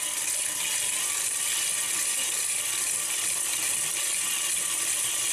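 Stand mixer running steadily with its wire whisk beating butter and sugar together in a steel bowl, creaming them for shortcrust pastry.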